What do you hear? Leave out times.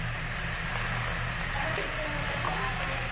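Crabs frying with garlic and onion in a pan: a steady sizzle, with a few sharp clicks of a ladle against the pan.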